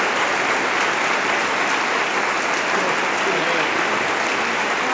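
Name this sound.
audience applause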